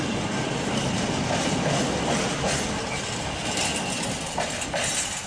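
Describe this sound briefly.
Container freight train's flat wagons rolling past close by, wheels clicking over the rail joints. The sound fades away as the last wagons pass and the train draws off.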